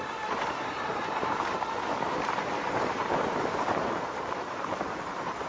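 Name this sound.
bicycle tires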